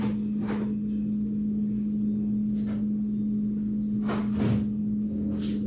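A steady low hum under a few short knocks and clatters of kitchen handling at the stove, the largest about four seconds in.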